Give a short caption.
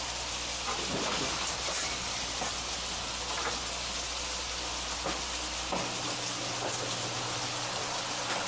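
Steady rain.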